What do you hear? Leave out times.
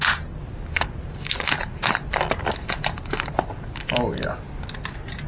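Plastic iced-coffee bottle handled close to the microphone, with irregular crackles and sharp clicks of plastic as its cap is worked.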